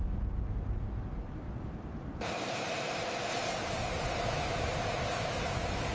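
Jet airliner engine noise: a deep rumble that switches abruptly about two and a half seconds in to a steady, loud hiss with a droning tone running through it.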